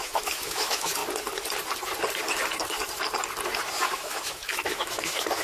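Close-miked wet chewing and lip-smacking of several people eating steak and stretchy melted cheese: a dense run of quick sticky mouth clicks.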